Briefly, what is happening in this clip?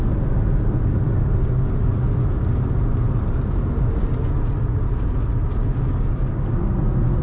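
Steady low rumble of a 2020 Fiat Egea (Tipo) hatchback with a 1.6 diesel engine cruising at motorway speed, its engine and tyre noise blending together.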